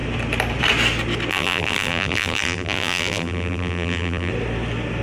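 Polystyrene foam clamshell food container being unlatched and opened: a cluster of sharp clicks and short squeaky crackles of foam on foam over about three seconds, over a steady room hum.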